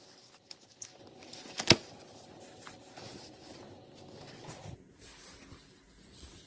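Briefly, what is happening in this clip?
Bubble wrap, plastic wrapping and tissue paper being torn open and crinkled by hand, making irregular rustling with sharp crackles.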